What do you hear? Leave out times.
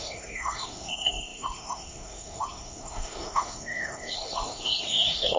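Outdoor bird calls: many short chirps and whistled notes from several birds over a steady high tone.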